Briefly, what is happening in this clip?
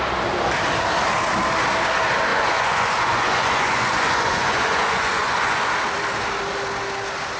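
ICE high-speed train passing close beside motorway traffic, a loud rushing noise.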